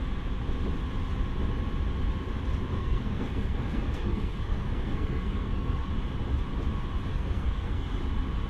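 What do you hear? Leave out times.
JR East E501 series electric train running on the line, heard from inside motor car MoHa E501-2: a steady low rumble of wheels on rail with a steady whine over it.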